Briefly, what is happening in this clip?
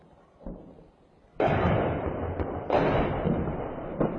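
Shelling heard across a valley: a series of heavy blasts, each with a long rolling echo that fades slowly.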